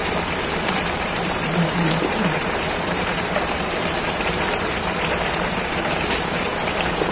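Liquid simmering in a metal wok over a gas burner: a steady hiss of many small bubbles popping.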